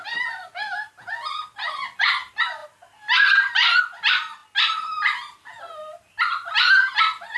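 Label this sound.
dog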